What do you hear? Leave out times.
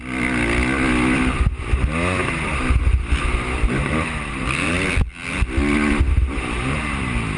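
Dirt bike engine revving up and down over and over as the rider works the throttle and gears on a rough motocross track, heard from a helmet-mounted camera. The sound drops off briefly several times, when the throttle is shut.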